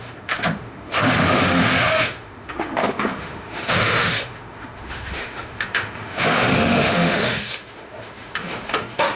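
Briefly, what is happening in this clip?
Power driver with a number 3 Phillips bit spinning screws out of a bus body rib.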